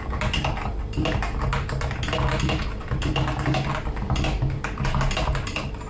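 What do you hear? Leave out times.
Continuous fast typing on a Cooler Master Novatouch tenkeyless keyboard with stock 45 g Topre switches and stock ABS keycaps: a dense, steady stream of keystrokes.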